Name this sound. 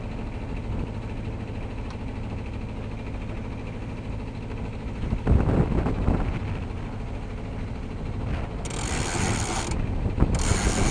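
winch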